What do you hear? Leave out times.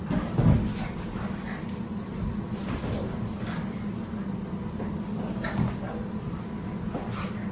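Australian cattle dogs, adults and a puppy, play-fighting, with short dog vocal noises.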